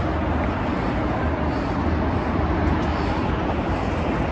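Steady low rumble of city traffic, with no distinct events.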